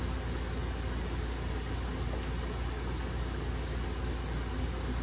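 Steady low hum and hiss of running machinery in the background, with a couple of faint clicks.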